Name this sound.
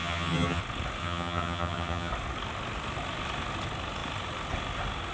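tram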